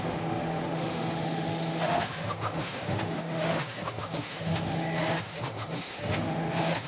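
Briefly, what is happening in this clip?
Vertical packing machine with a four-head weigher running, packing powder into bags: a steady machine hum with frequent clicks and clacks from its moving parts.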